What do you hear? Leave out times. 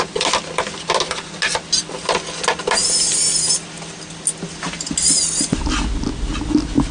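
Wooden articulating laptop arm of plywood being swung and adjusted: a run of light, irregular clicks and knocks from its joints and tray.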